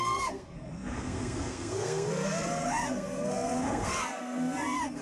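Five-inch 6S FPV quadcopter's Stout brushless motors and Ethix props whining with throttle. The pitch drops sharply about half a second in as the throttle is cut, then climbs back and swells and falls in two surges, with wind rushing over the onboard camera's microphone.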